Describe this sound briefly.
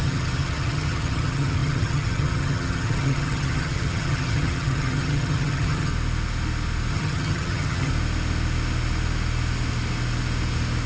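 Single-engine light aircraft's piston engine and propeller droning steadily in flight, heard inside the cabin as a low, even hum with a rushing air noise over it.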